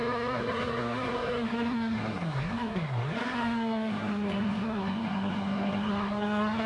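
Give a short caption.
Ferrari F430 GT2/GTC's mid-mounted 4.0-litre V8, heard from inside the cockpit, running hard on track: the engine note climbs and falls through the sequential gearbox's gearchanges.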